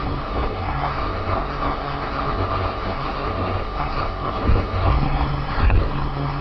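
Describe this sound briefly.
Steady hiss of water and wind from a kayak out on a river.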